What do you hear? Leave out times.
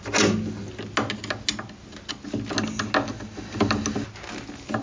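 Hands and tools at work in a machine's electrical cabinet while a power cord is fitted.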